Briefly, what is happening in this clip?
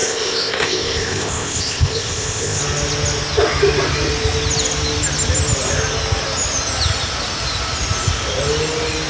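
Many small birds chirping and twittering faintly throughout, over a faint low monotone chant in long held phrases with short breaks: Buddhist chanting from the village.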